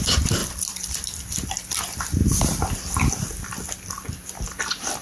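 Border collie taking a piece of fried liver and chewing it: irregular wet chewing and clicks of teeth, with one sharp snap about half a second in.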